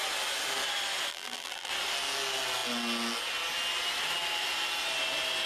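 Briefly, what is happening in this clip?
Electric power tools cutting and grinding into wooden logs during wood carving: a steady, continuous grinding noise.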